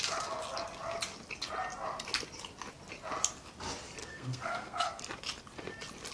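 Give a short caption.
Close-up eating sounds: crisp bites, crunches and wet mouth clicks from several people chewing fried street food such as chicharon bulaklak and battered eggs.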